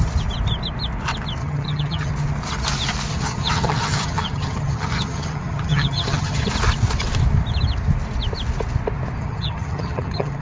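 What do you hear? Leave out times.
Six-day-old chicks peeping with many short, high cheeps throughout.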